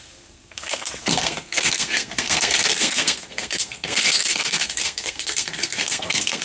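Stiff plastic dry-food pouch crinkling and crackling as it is handled, starting about half a second in and running on as a dense stream of crackles.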